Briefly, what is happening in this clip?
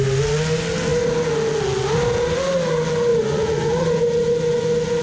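FPV quadcopter's motors whining, the pitch wavering up and down as the throttle changes.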